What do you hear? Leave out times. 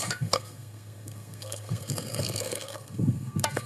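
Metal ladle clinking against the rim of a metal pot of milk tea a few times, with tea poured back into the pot from the raised ladle and splashing.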